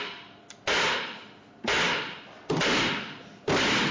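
Loud, slow rhythmic banging: one heavy strike about every second, four in all, each dying away over about half a second.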